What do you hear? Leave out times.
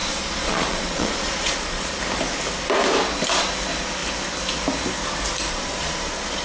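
Handling of a plastic food container and a bag on a table: several sharp knocks and clatters spread apart, with rustling in between.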